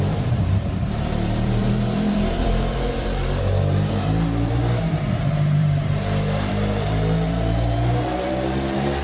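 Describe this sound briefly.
Benelli Leoncino 800's parallel-twin engine running through a Mivv MK3 slip-on exhaust, revving and accelerating.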